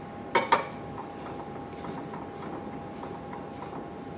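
A fine Arkansas sharpening stone drawn along steel speed skate blades clamped in a sharpening jig, with faint light scraping and small ticks. Two sharp clicks come about half a second in. This is the final polishing pass that pushes an unwanted overburr back off the edge.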